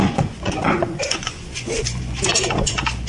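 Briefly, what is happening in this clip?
Irregular clicks, taps and knocks of metal door-lock hardware being handled and fitted against a wooden door.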